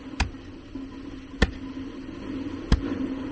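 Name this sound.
hand tool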